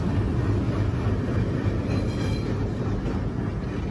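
Diesel locomotive rolling slowly past close by: a steady, heavy rumble of engine and wheels on the rails, with a faint high wheel squeal about two seconds in.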